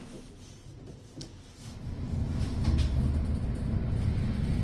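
Inclined elevator car travelling down its sloped rail track, heard from inside the glass cabin: a few light clicks, then a steady low rumble that sets in about two seconds in.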